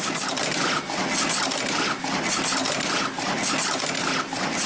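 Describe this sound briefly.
Kodera C551SZ automatic wire-crimping machine running, its feeding, cutting and crimping strokes making a rapid, repeated mechanical clatter over a steady hum.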